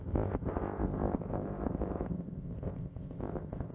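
Wind buffeting the microphone: a loud, irregular rumble that eases slightly near the end.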